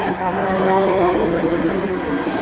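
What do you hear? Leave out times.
A rally car's engine revving hard up a hillclimb, its pitch climbing and dropping back in steps as it shifts up through the gears on the approach.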